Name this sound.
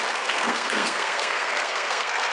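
applause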